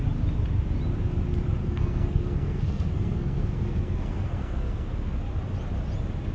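A car engine running with a steady low rumble; a faint hum in it fades out about halfway through.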